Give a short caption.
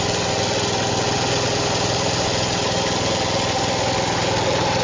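Coleman BT200X mini bike's 196cc single-cylinder engine running at a steady speed as the bike rolls along, heard close up from the rider's seat.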